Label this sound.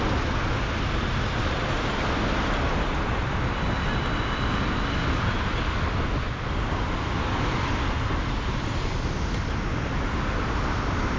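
road traffic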